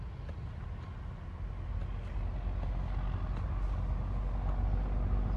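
A low engine rumble, like a motor vehicle running, that grows louder over a few seconds, with a few faint taps and scrapes from a tool digging in dry ground.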